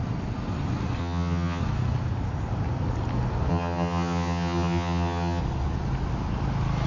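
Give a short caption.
Street traffic noise: motor vehicle engines running and passing.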